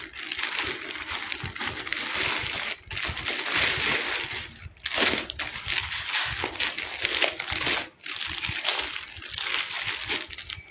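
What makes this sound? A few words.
plastic packaging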